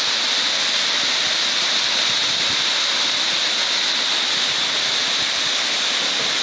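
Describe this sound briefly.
Waterfall pouring down a steep rock face: a steady, unbroken rushing of falling water.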